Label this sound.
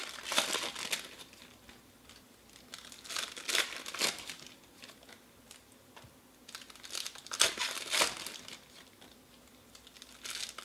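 foil wrapper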